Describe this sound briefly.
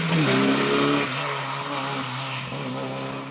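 Rally car engine driven hard on a stage, its pitch repeatedly climbing under acceleration and dropping at each gear change or lift. It fades and swells as the car passes, with abrupt cuts between passes.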